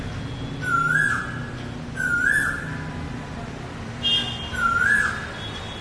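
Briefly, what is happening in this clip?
A bird calling.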